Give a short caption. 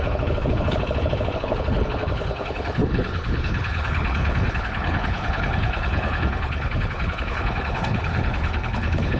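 Fishing boat's engine idling steadily, a continuous low rumble.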